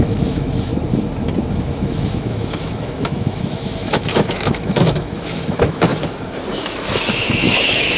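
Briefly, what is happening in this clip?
Inside a patrol car.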